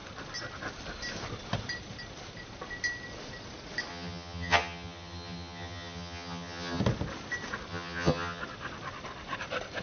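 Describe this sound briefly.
A dog panting, among scattered light clicks and knocks and footsteps on gravel.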